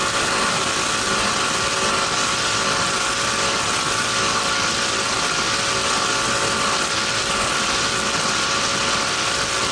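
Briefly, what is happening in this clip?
Race powerboat's engine running steadily at speed, heard from the open cockpit over a constant rush of wind and water. The pitch holds level throughout.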